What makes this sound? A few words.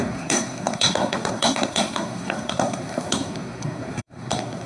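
stirring utensil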